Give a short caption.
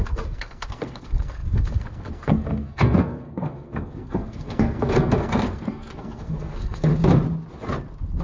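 Sheets of tin being pried apart, lifted and shifted, giving irregular scraping and clattering with several loud knocks.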